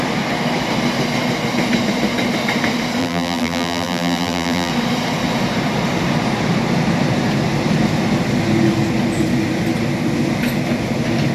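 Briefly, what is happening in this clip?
Freight train passing on the far track.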